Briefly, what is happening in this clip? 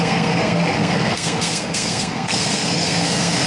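Compressed-air gravity-feed paint spray gun hissing as it sprays paint onto motorcycle body panels, over a steady hum.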